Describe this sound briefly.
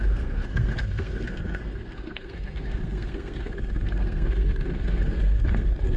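Mountain bike riding along a dirt trail: a steady low rumble of wind and tyre noise on the microphone.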